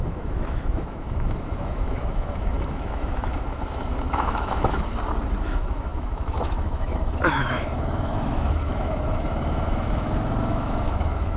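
Wind buffeting the rider's microphone over a motorcycle riding along, a loud dense rush with a couple of brief sharper sounds in the middle. Near the end it cuts to a steady test-tone beep lasting about a second, then silence.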